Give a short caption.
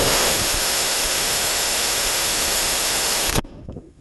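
Loud, steady roar on a TVC model rocket's onboard camera: the rocket motor firing and air rushing past in flight.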